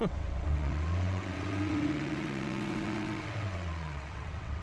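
BMW 330i straight-six engine revved once, its note rising and then dropping back to idle. It is still running rough and in limp mode with the Valvetronic motor unplugged. A brief sharp sound just after the start is the loudest moment.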